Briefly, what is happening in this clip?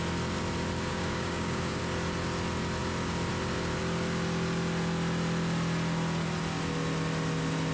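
Detroit Diesel 4-53T, a turbocharged four-cylinder two-stroke diesel, running on an engine dynamometer on vegetable oil. It comes in suddenly and runs steadily.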